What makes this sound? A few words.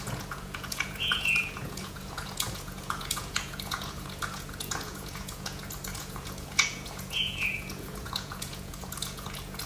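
raccoon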